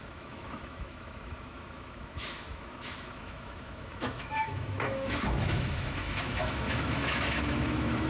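Dump truck spreading a load of gravel from its raised bed: two short air-brake hisses, a loud bang about halfway through, then the diesel engine and the rumble of gravel sliding out as the truck pulls forward.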